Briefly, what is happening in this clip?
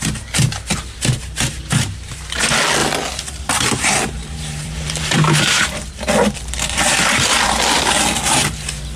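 Steel trowel scraping and slapping cement mortar onto wire mesh on a wall, in quick, irregular repeated strokes.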